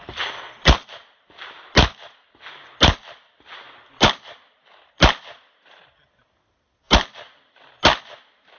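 Semi-automatic pistol fired seven times in single shots, roughly one a second, with a longer pause of about two seconds before the last two.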